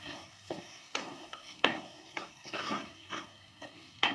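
A spoon stirring dried mutton pieces through the tempering in a clay pot, with irregular scrapes and knocks against the pot.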